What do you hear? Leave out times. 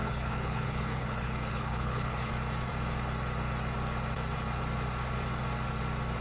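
Wolfe Ridge 28 Pro log splitter's small gas engine running steadily, with a few sharp cracks and knocks from the wood being split.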